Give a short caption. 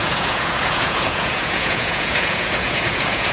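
Heavy rain pouring down in a steady, even rush.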